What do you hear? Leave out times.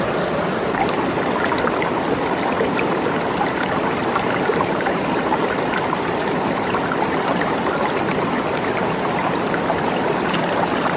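Shallow rocky stream flowing steadily, with scattered small clicks and splashes from hands working in the water.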